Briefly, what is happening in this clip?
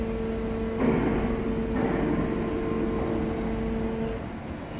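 Plastic injection moulding machine running a PET preform mould through its cycle of opening and closing. A steady two-tone machine hum breaks off and resumes several times.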